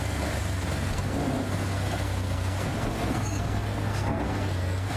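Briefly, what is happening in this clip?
Link-Belt hydraulic excavator's diesel engine running steadily at working speed while it operates hydraulic demolition shears, a loud constant low drone.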